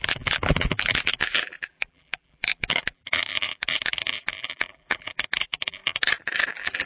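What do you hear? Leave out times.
Downhill mountain bike rattling and scraping down a rough, dry dirt trail. Tyres crunch over dirt and rocks, and the bike gives off a rapid run of sharp clicks and knocks, coming in uneven spells.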